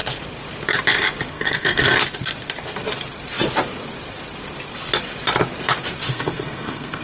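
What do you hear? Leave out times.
Irregular clinks, taps and scrapes of small steel parts being handled, as an Allen key turns the socket-head screws that fasten a spindle housing to its steel bracket.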